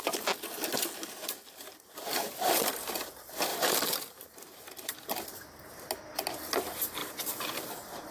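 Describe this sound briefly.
Dry twigs and leaves rustling, crunching and snapping in irregular bursts of cracks.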